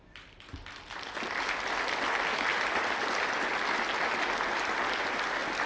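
Audience applause: a few scattered claps, swelling within about a second and a half into steady applause from a large crowd.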